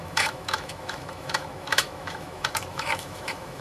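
A hand screwdriver driving small screws to fasten a radiator into a model car body: quiet, irregular light clicks, about three a second.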